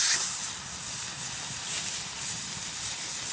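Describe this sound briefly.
Ribeye steaks sizzling in a hot frying pan over campfire coals.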